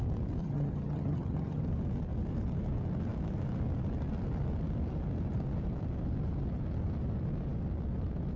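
Sounding rocket's motor at lift-off: a loud, steady rushing roar, heaviest in the low end.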